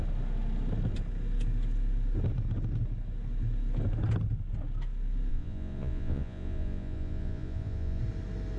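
Caterpillar wheel loader's diesel engine running steadily, heard from inside the cab, with a few sharp knocks in the first half. About five and a half seconds in, a steady whine joins the engine sound.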